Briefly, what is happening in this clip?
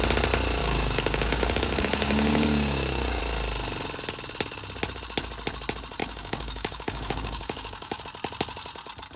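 A few light knocks and taps.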